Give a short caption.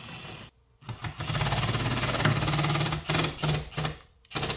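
Milwaukee Fuel cordless driver running screws home into toggle bolts to fix a shelf to the wall.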